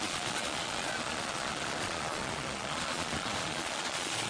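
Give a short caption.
Small ocean waves washing in over black volcanic rocks at the shoreline.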